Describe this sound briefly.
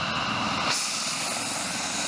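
Airbus H135 rescue helicopter running on the ground with its rotors turning, a steady turbine whine with rotor noise, before lift-off.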